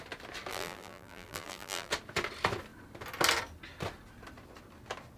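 Plastic retail packaging of a shower head being handled and opened: irregular crackles, clicks and small knocks, the loudest a short crackling rasp about three and a half seconds in.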